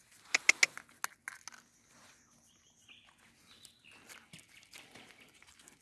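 Wild boar walking along a gravel path: a few sharp clicks in the first second or so, then faint, light crunching steps on the gravel.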